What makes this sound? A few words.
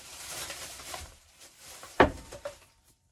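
plastic bag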